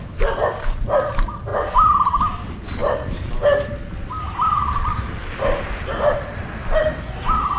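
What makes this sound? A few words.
animal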